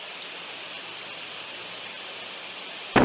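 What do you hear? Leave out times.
A faint, steady hiss.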